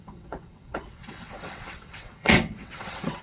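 Two sharp clunks about a second and a half apart, the first louder, with softer rustling before and between them: a click-type torque wrench clamped in a vise, clicking over under a weight hung from its handle during a calibration check.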